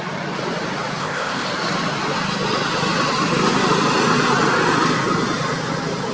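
Steady rushing background noise that swells, loudest about four seconds in, then fades back.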